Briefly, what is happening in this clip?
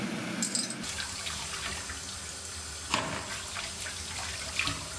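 Water at a rolling boil in a stainless-steel saucepan of cockles, bubbling steadily.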